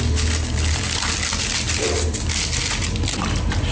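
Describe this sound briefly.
Carrots and mustard-green stems crackling and sizzling in a wok, a steady fine crackle.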